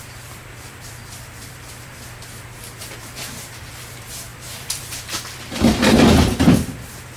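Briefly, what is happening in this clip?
Stiff plastic paver molds clattering as they are handled and stacked on a plywood workbench.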